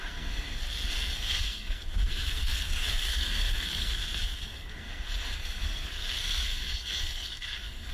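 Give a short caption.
Skis hissing and scraping over packed snow as a skier runs down a piste, swelling and easing with each turn, with wind rumbling on the microphone.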